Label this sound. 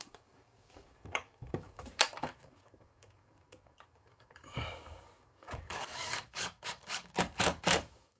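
tool handling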